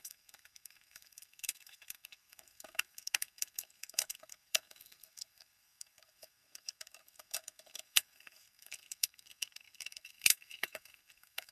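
Light, irregular clicks, taps and scrapes of hands handling and fitting together the HP E3611A bench power supply's metal chassis and cover panels during reassembly, with one sharper click near the end.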